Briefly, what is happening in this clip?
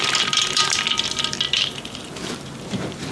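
Plastic zip-top freezer bag crinkling as it is handled.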